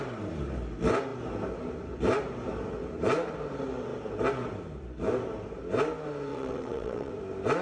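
Kawasaki Z900's inline-four revved through a loud C36 aftermarket exhaust with a wide outlet, in about eight quick throttle blips roughly a second apart. Each blip snaps up and falls back to idle.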